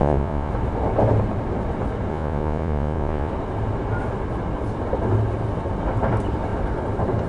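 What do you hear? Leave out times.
Running sound heard inside a Hankyu 1000 series electric train car at speed between stations: a steady rumble of wheels on rail with scattered clicks as the wheels cross rail joints, and a thin steady tone above the rumble.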